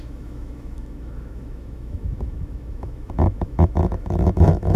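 Fingers plucking and brushing at a foam-covered microphone at close range: faint at first, then a fast run of scratchy rustles and taps in the second half. There is a short high hiss right at the start.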